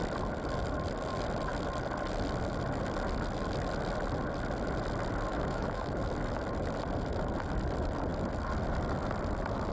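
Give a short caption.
Mountain bike tyres crunching steadily over a gravel fire road, with the bike rattling as it rolls.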